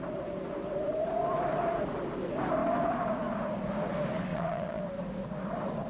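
Howling wind: a continuous moaning tone that wavers slowly in pitch, swelling briefly about three seconds in.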